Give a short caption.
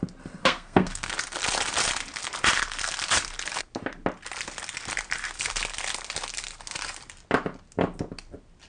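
Thin clear plastic film wrapping crinkling loudly as it is peeled off a stack of washi tape rolls and crumpled in the hands.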